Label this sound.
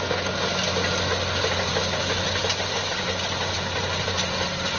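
combine harvester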